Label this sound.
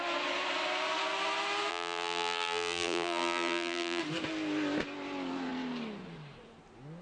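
race car engine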